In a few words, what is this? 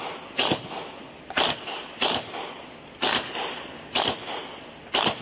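pistol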